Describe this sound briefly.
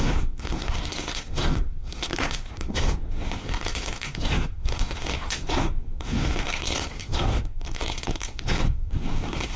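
Hands squeezing and stretching fluffy slime, giving a dense, fast crackling with tearing sounds.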